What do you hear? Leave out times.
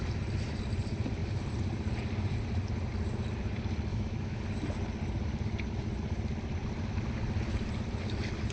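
Steady low rumble of wind buffeting the microphone over open water, with water moving around the wading fisherman and the wooden boat.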